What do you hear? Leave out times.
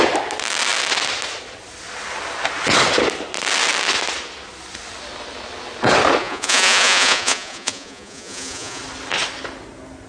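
Bright Star Meteor Mayhem firework rockets going off.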